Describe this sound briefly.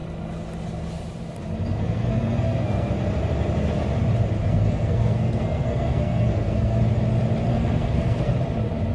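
Bus engine and drivetrain heard from inside the bus while it drives.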